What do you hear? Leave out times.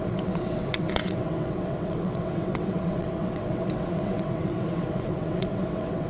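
Small plastic building bricks, Panlos Lego-compatible pieces, clicking and snapping together as they are pressed on and handled by fingers.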